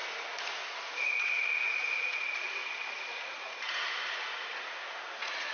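Ice hockey game sounds: sharp clacks of sticks and puck, and a single high steady tone that starts about a second in and fades away over about two and a half seconds.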